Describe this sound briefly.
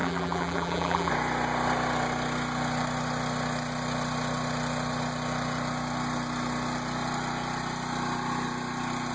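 Champion portable generator's engine running steadily on natural gas through a Motor Snorkel tri-fuel conversion kit.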